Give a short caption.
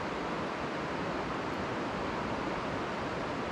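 Mountain river water rushing steadily, an even hiss of flowing water without breaks.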